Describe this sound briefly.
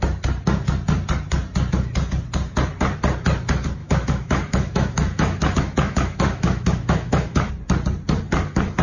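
Meat mallet pounding ground beef flat under plastic wrap on a stainless steel counter.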